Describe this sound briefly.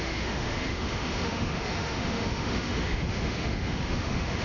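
Handheld electric grinder with a small buffing wheel running against the rubber of a conveyor belt, roughening the surface for a splice. Its motor whine wavers up and down as the wheel is pressed and moved, over a loud steady noise.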